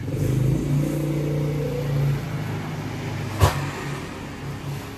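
A road vehicle's engine running loud, then fading over the last few seconds, with one sharp knock about three and a half seconds in.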